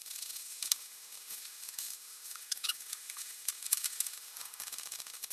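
Cloth rag rubbing and being handled on the mower's plastic shroud: a short squeak of cloth on plastic at the very start, then faint rustling and scattered light clicks over a faint steady hum.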